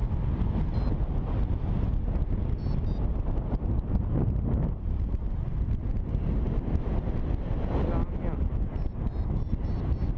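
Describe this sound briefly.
Wind rushing over the microphone in paraglider flight, loud and steady, with a paragliding variometer beeping faintly through it in quick runs that step up in pitch: the vario signalling a climb in a thermal.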